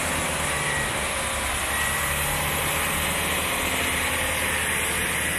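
Underfloor diesel engines of an East Midlands Railway Class 158 multiple unit running steadily as the train moves slowly through the platform, with a low engine hum and a faint high whine.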